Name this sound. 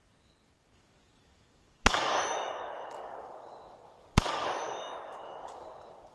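pistol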